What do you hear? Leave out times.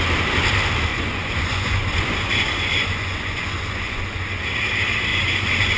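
Motor scooter riding along at road speed: wind rushing and buffeting over the microphone, over the steady hum of the scooter's engine.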